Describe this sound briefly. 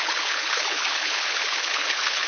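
A small waterfall: a thin stream of water pouring and splashing over wet rock, a steady, even rush with little low rumble.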